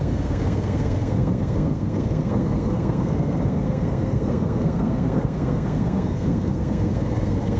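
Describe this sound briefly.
Motorcycle running at a steady pace on the road: a loud, even, low rumble of engine and riding noise.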